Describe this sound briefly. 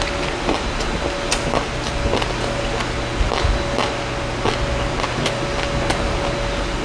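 Close-miked chewing of a mouthful of crispy roast pork belly and lettuce.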